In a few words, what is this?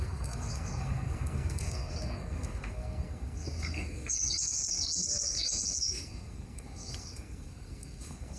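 bird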